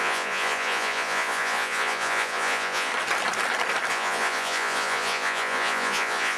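Audience applauding steadily, a dense run of many hands clapping at once.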